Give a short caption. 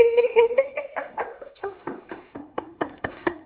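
African grey parrot vocalising.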